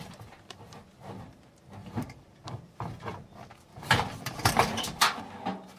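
Irregular knocks, clunks and rubbing of hands and tools working inside a sheet-metal air handler cabinet while the blower motor is being removed, with a cluster of louder sharp knocks about three and a half to five seconds in.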